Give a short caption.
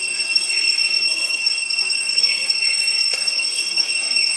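Chorus of forest insects: a steady, high-pitched drone held at one pitch throughout.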